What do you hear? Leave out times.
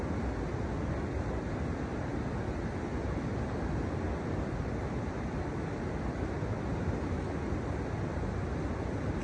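River water rushing over the low drops of a stepped riverbed, a steady, even rush with no breaks.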